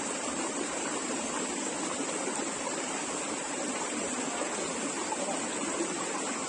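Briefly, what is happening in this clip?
Water rushing over boulders in a rocky hill stream: a steady, even rush that does not change.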